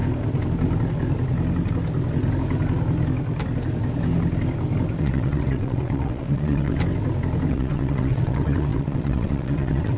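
Boat engine running at a steady speed, heard from aboard: a loud, even low drone.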